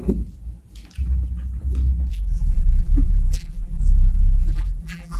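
Close-miked eating sounds, with fingers squishing rice and pork and mouths chewing, and a few small clicks. A loud low rumble comes in about a second in and fades near the end.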